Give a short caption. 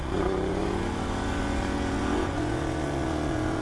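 Ducati Diavel's V-twin engine heard from the saddle while riding.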